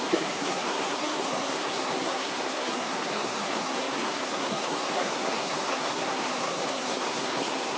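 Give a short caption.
Small creek running steadily over rocks, splashing in a little cascade into a pool.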